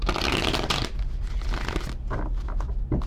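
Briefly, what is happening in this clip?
Tarot cards being shuffled by hand: several short swishing bursts of cards sliding together.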